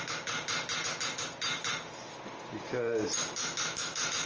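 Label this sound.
hammer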